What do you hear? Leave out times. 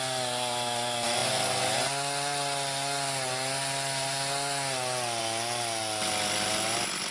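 A chainsaw on an Alaskan chainsaw mill ripping a slab lengthwise through a Norway pine log.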